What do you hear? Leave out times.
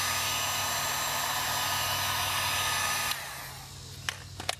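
Electric heat gun running, blowing hot air onto a freshly sprayed headlight sealant coat to clear its humidity fogging: a steady airy hiss with a motor whine.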